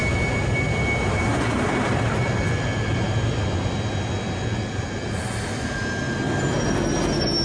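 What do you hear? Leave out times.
London Underground 1995 Stock train pulling out of a deep tube platform and accelerating away into the tunnel.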